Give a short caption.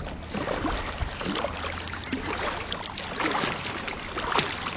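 Sea water lapping and splashing close by around a fishing float tube, with a few sharp knocks and an on-and-off low hum under it.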